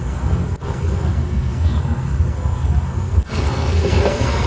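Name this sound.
stirring pan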